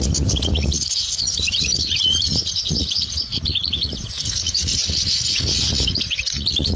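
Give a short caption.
European goldfinches twittering: a dense run of quick, high chirps and short trills.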